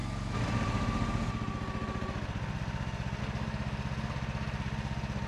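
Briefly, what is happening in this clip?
MT8-070 Mini small tractor's engine running steadily under load while ploughing.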